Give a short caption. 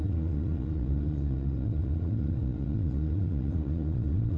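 Boeing 737-800's CFM56-7B turbofan engines at takeoff thrust, heard from inside the cabin over the wing: a loud, steady roar with a steady hum and low rumble through the takeoff roll and liftoff into the climb.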